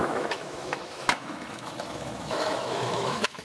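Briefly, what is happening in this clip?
Skateboard wheels rolling over rough pavement, with sharp clacks of the tail popping and the board landing.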